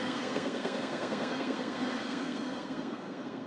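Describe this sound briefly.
BNSF intermodal freight train's cars rolling past on the rails, the steady rumble slowly fading as the train moves away.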